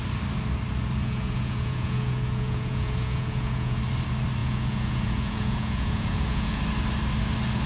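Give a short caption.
Claas Lexion 430 combine harvester working under load while threshing rapeseed: a steady mechanical drone of engine and threshing machinery.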